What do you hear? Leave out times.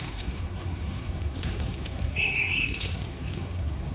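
A small knife cutting through a bunch of fresh spinach leaves held in the hand.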